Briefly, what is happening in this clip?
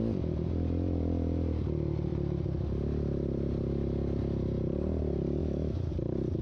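Small off-road vehicle engine running along a dirt trail, its pitch rising and falling with the throttle, with rattling over the rough ground.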